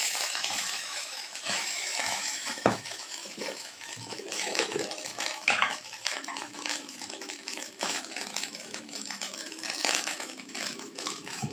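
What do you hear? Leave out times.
Fried rice being stirred and turned with a silicone spatula in an enamel pot: a rough scraping through the rice, with frequent short knocks of the spatula against the pot.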